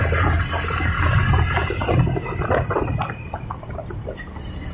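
Wind rushing and buffeting over the microphone of a moving motorcycle, over the steady low drone of its engine; the rushing eases a little about two seconds in.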